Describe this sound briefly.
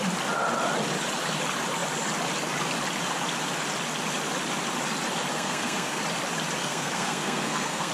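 Small stream running over its bed: a soft, steady rush of water.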